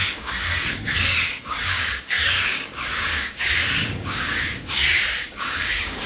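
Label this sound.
lint roller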